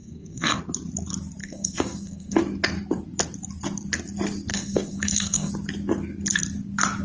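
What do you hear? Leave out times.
A stick of white chalk being bitten and chewed close to the microphone.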